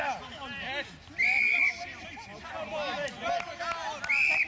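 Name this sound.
whistle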